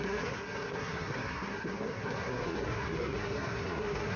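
Engines of an Airbus A320neo airliner running on the runway: a steady jet hum with one held tone through it.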